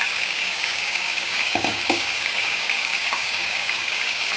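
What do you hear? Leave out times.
Batter-coated anchovies deep-frying in hot oil in a kadai: a steady, loud sizzle.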